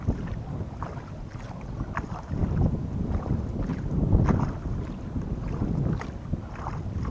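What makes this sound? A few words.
kayak paddle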